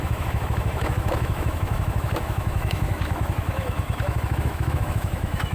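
Motorcycle engine running at low speed with a rapid, low, pulsing rumble while riding over a dirt road, with a few sharp clicks and rattles.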